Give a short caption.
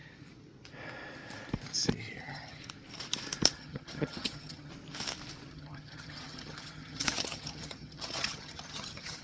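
Footsteps crunching through dry leaf litter and brush.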